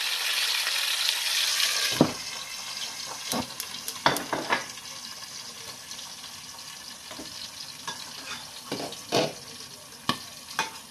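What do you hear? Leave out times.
Stovetop cooking.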